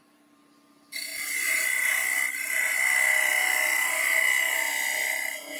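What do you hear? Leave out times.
Wood turning on a lathe: a hand-held turning tool cuts the spinning wood with a steady hiss of shavings and a high steady whine, over the lathe's low hum.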